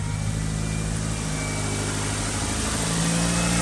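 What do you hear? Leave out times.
2002 Mazda Protege5's 2.0-litre four-cylinder engine idling steadily through a freshly installed header and exhaust, shortly after being started.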